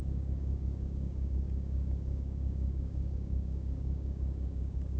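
Steady low rumbling hum with no distinct events.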